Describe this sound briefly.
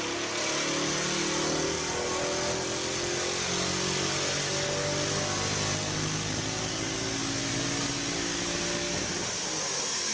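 Mercedes-Benz C-Class estate's engine running under load on a chassis dyno, its pitch climbing slowly through a long pull.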